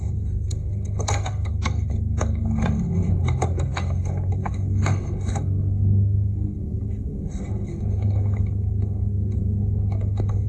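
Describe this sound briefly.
Small clicks and scratching of hands handling parts at a trolling motor's cable fitting, over a steady low hum.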